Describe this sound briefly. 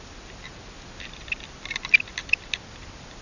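Underwater ambience, a steady hiss, with scattered sharp clicks.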